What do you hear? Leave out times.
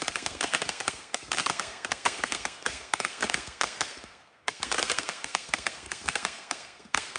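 Consumer firework cake firing in fan-shaped volleys: rapid pops with a dense crackle of stars.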